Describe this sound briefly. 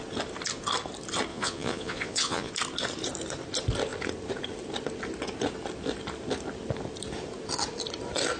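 Close-miked eating sounds of spicy marinated raw shrimp being chewed: wet chewing with a dense, irregular run of sharp clicks and crunches.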